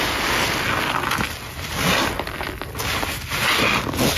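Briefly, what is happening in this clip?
Rubber-gloved hands squeezing and stirring a foamy paste of Ajax powder cleanser in a bowl.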